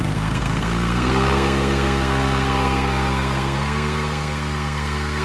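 Small motor scooter engine ticking over unevenly, then revving up about half a second in and running on at a steady pitch as the scooter pulls away.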